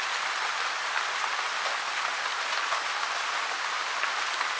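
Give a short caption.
Gentle, steady rain.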